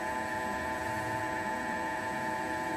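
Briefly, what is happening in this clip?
CNC turning lathe running with a steady whine of several tones from its spindle drive as the tool takes a cut on the radius of the turned part.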